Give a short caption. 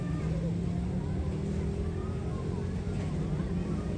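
Diesel locomotive engine running with a steady low drone as it approaches, with voices and some higher chirps over it.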